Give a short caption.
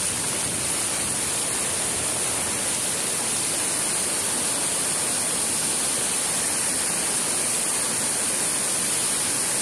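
Flooded mountain stream in spate after heavy rain, muddy water rushing down a hillside channel and across the road: a loud, steady wash of water noise.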